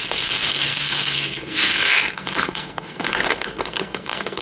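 Size 10 rhinestones pouring from a small plastic cup onto a rhinestone template, a steady rattling hiss for about two seconds, followed by scattered light clicks.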